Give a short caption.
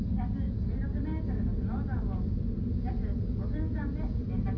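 A steady low rumble inside a moving ropeway gondola cabin, with people's voices talking over it throughout.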